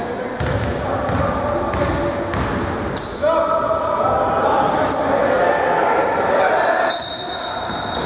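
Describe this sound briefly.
A basketball bouncing on a hardwood gym floor during play, with players' voices calling out, echoing in a large hall.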